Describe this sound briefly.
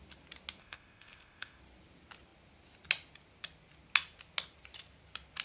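Small plastic clicks and snaps as the parts of an official Raspberry Pi 5 plastic case are handled and pressed together around the board, scattered irregularly.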